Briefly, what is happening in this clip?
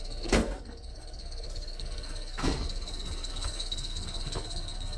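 Passenger train carriage running with a low rumble and a steady high-pitched squeal, typical of the brakes as the train slows into a station.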